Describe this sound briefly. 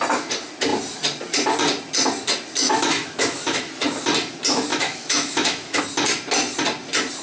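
Metal clacking of a homemade motorcycle lift table's anti-fall rack as the table rises.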